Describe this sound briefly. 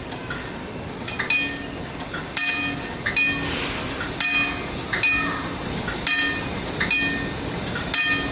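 Wig wag level-crossing signal ringing.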